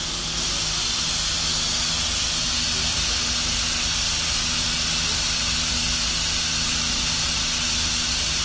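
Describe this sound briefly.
Pressurised water spray hissing steadily from an overhead nozzle as bundles of tobacco leaf are moistened under it, conditioning the leaf so it does not break in stemming. A steady low machine hum runs beneath the hiss.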